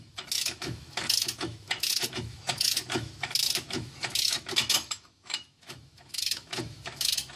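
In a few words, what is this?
ratchet wrench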